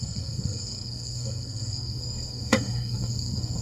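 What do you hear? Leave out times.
Insects, crickets or similar, trilling steadily at a high pitch.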